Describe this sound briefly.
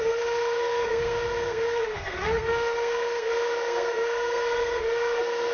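Motor-driven flywheels of a LiPo-powered Nerf blaster spinning with a steady high whine as darts are fired through them.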